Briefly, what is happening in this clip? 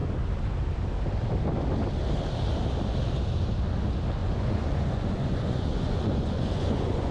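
Heavy surf breaking and washing over shore rocks.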